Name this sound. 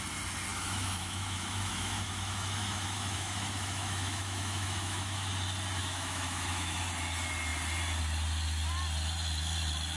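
truck engine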